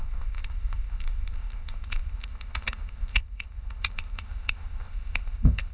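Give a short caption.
Jeep engine running under a heavy, steady low rumble of wind buffeting the outside-mounted camera's microphone.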